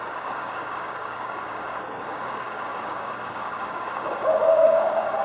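Two tiny, very high-pitched bird chirps, about two seconds apart. About four and a half seconds in comes a louder, drawn-out, steady animal call lasting over a second.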